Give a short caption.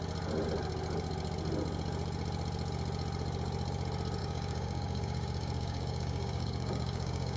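Vermeer CTX50 mini skid steer's engine running at a steady speed, with an even low note and a faint steady whine above it.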